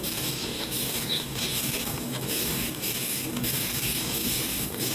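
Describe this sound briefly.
Tap water running into a stainless steel sink while a Superb Parrot splashes and flaps its wet wings under the stream.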